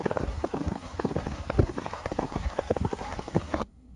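Rain drops hitting nearby surfaces: a dense, irregular run of small ticks with a few louder hits, cutting off suddenly near the end.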